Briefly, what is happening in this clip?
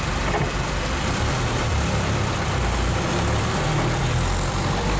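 Older Unimog's diesel engine running steadily, heard from inside the cab as it drives slowly along a rough dirt track.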